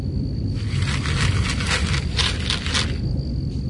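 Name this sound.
rustling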